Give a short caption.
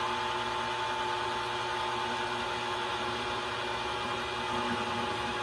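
Small benchtop milling machine's spindle motor running steadily with a whining hum while a drill bit is fed into a steel pin to drill a grease passage.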